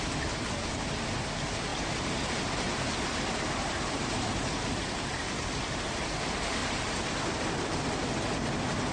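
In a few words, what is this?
ocean waves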